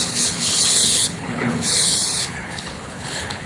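Maize husk strips rustling as they are handled and wrapped by hand: two faint, brief rustles, the first longer, the second about one and a half seconds in.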